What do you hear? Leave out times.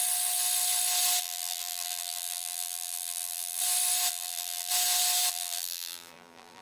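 Metal lathe turning a cast iron backplate while a boring bar cuts its bore: a steady hiss with a steady whine.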